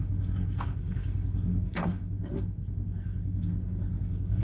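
Polaris RZR 4 900 side-by-side's engine running steadily at low speed, with one sharp knock about one and a half seconds in; near the end the engine revs up and gets much louder.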